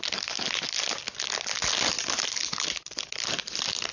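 Foil toy packet being torn open and crinkled by hand: a run of irregular crackles and rustles, loudest about two seconds in.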